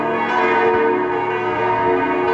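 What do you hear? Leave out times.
Several large Grassmayr-cast church bells from a four-bell set tuned B♭, E♭, G♭ and A♭, swinging and ringing together in a continuous, overlapping peal with no pause.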